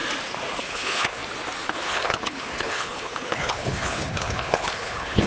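Ice skate blades scraping and carving on the rink in a steady hiss, with many sharp clacks of hockey sticks on the ice and puck, heard close up on a helmet-mounted camera.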